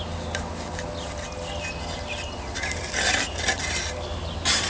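Garden soil being scraped and worked by hand, with two louder scraping strokes about two and a half and four and a half seconds in, over a steady low rumble.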